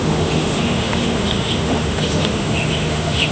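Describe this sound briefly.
Short bird chirps scattered over a steady low outdoor background.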